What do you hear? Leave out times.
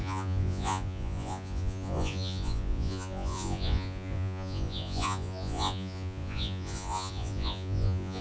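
A dog licking and biting at a frozen ice lolly: faint, irregular wet smacks and crunches.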